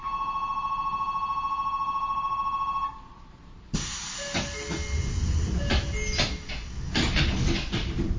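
An electric door-closing buzzer sounds steadily for about three seconds with a fast pulse. About a second later the train's air-operated sliding doors close: a sudden hiss of air with a series of knocks, thuds and brief squeals lasting about five seconds.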